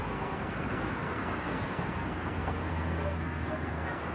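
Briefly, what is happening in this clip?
Road traffic passing on a city street, with a steady babble of many voices.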